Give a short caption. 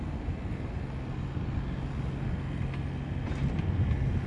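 Steady low hum and rumble of a large container ship, the 333 m YM Upsurgence, passing close by under way.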